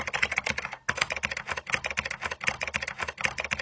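Computer keyboard typing: a rapid, uneven run of key clicks, with a short pause about a second in.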